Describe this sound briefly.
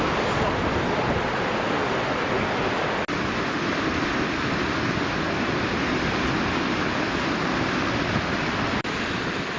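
The River Irwell in flood, a steady rush of fast, swollen water, with some wind on the microphone. The sound shifts abruptly a few times as the shots change.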